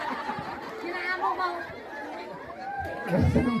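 Speech: voices talking through handheld microphones over a PA system, with chatter.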